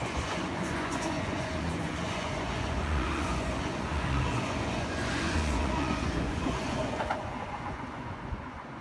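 NSW TrainLink Xplorer diesel multiple unit running through the station without stopping: diesel engine hum and wheel-on-rail noise, loudest mid-pass, with a few sharp wheel clicks about seven seconds in, then fading as the train draws away.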